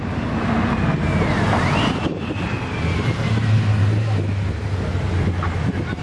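Motorcycles passing close, their engines' low steady hum loudest about three seconds in, over wind buffeting the microphone.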